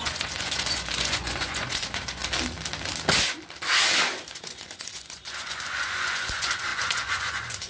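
Black chickpeas being stirred and tossed through hot sand in a large kadhai, a dense dry crackling and rustling of grains and sand, with a louder rush about three seconds in.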